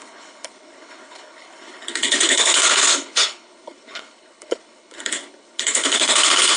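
Claw hammer tapping small nails into a wooden frame. It comes in two bursts of very rapid, evenly spaced taps, each about a second long and growing louder, about one and a half seconds in and again about five and a half seconds in.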